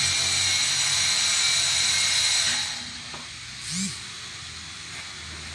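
Steady hiss over a low machine hum from the carbon-cleaning foam hose, falling away about two and a half seconds in as the hose is taken off the cylinder head. A short rising squeak follows about a second later.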